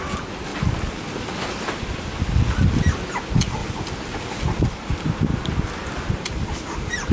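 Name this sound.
puppy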